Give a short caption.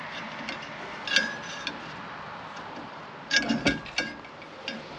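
Irregular knocks, clicks and rubbing noises of hands-on work with tools and hardware, in scattered bursts with short pauses between.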